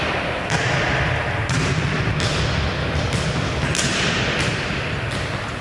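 Volleyballs being struck by hand and bouncing on a hardwood gym floor: about eight sharp smacks spaced under a second apart, each echoing in the hall, over a steady low rumble.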